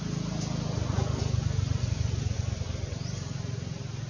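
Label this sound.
engine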